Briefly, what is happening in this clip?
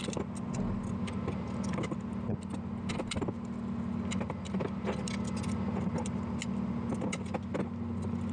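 Metal BMX spokes clinking and ticking against each other and the hub as they are laced into a 36-hole hub and rim, in many short irregular clicks over a steady low hum.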